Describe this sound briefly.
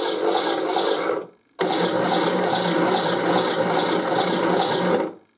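Zanussi Auto K2214 toy washing machine running its wash action, the drum turning with a steady whirring churn.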